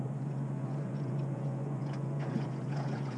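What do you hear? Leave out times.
A boat's motor running with a steady low hum.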